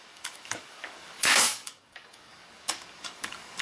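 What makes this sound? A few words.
nail gun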